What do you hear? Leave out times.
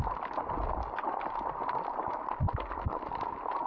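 Water gurgling and sloshing close to the microphone, with irregular low thumps.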